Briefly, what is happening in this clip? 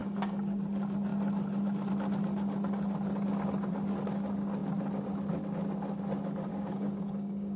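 Getra HR6 processor, modified as a durian flesh separator, running: its 950-watt electric motor gives a loud, steady hum while it spins durian pulp out through the screen.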